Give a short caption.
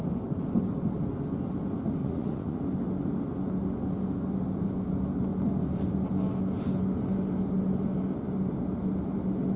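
Steady running rumble of a Class 444 electric multiple unit at speed, heard from inside the passenger saloon, with a few short louder knocks.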